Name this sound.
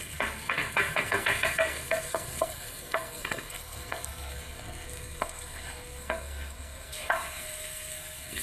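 frying oil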